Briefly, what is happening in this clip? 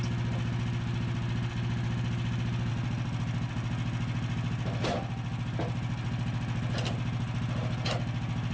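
Woodland Mills HM130MAX bandsaw mill's gas engine running steadily.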